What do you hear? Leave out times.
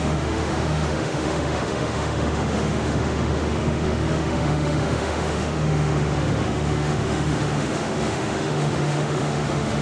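Long-tail boat's engine running steadily at cruising speed, a loud continuous drone, mixed with the rush of water and wind.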